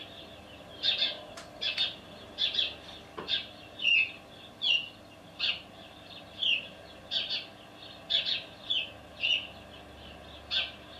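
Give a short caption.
Male house sparrow chirping.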